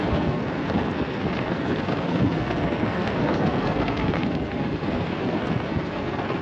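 A car rolling along a dirt road: a steady rumble of tyre and road noise that cuts off suddenly near the end.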